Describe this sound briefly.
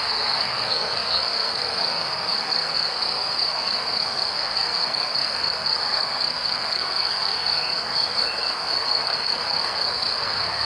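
A continuous high-pitched trill that pulses rapidly and evenly, as of crickets, over a soft steady hiss.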